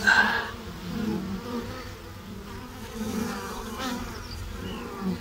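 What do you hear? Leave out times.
Honey bees buzzing as they fly in and out at a hive entrance: a faint hum that swells and fades as single bees pass close.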